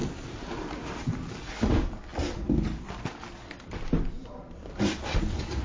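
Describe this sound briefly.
Shrink-wrapped 2022 Bowman Draft Super Jumbo hobby boxes being lifted out of their cardboard case and set down on the table: a string of dull thumps and knocks with plastic wrap crinkling between them.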